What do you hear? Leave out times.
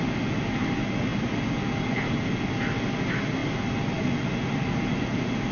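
Heavy diesel engines of a Liebherr R 964B crawler excavator and a dump truck running steadily as the excavator loads the truck.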